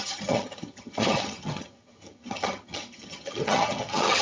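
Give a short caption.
A box of craft flower stamens being handled and opened on a desk: irregular rustling and clattering.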